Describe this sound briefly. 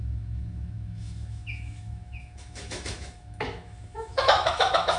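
Frizzle hen calling.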